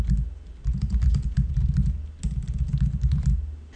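Typing on a computer keyboard: quick keystrokes in three short runs with brief pauses between them.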